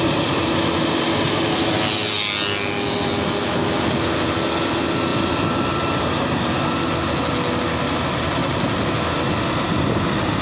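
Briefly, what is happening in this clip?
Claas Jaguar self-propelled forage harvester cutting maize: its engine and chopping gear make a steady, loud mechanical drone with several held tones, mixed with the tractor hauling the trailer alongside.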